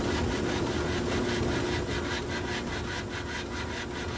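Steam donkey engine running with a fast, even rhythmic clatter over a steady hum.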